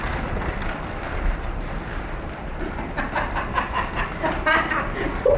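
Small wheels of a homemade wooden trailer and an electric scooter rolling over brick paving as the scooter tows the trailer: a steady rolling noise, with voices coming in near the end.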